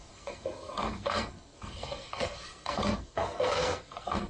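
Wooden spatula scraping and knocking against a metal pot while tuna and mushrooms are stirred, in irregular strokes with a few louder knocks.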